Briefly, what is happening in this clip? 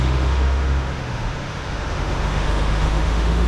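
Peterbilt semi truck's diesel engine pulling away under a heavy oversize load, its note climbing through each gear and dropping back at every upshift, several shifts in a row.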